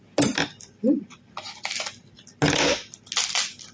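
Taped paper wrapping on a bottle-shaped package being torn and picked open by hand: irregular bursts of rustling and tearing, the loudest about three quarters of the way through.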